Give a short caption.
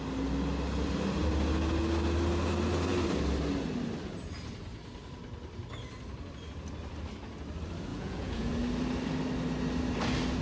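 Automated side-loader garbage truck working its route: the diesel engine revs up and falls back in long swells as it drives the hydraulic arm that lifts and empties trash carts. Several sharp bangs and air-brake hisses come in between.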